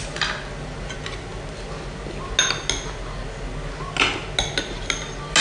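Metal spoon clinking against a ceramic soup bowl as it scoops soup: a soft rustle near the start, then a few light clinks from about two seconds in and a louder ringing clink near the end.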